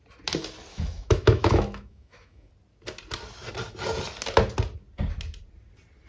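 Handling noise from a vintage Xpelair Taurus T8 desk fan: its plastic housing and wire guard knock and rattle as it is turned over and set down on a hard floor. There are two clusters of thunks, each over a second long, and a shorter knock near the end.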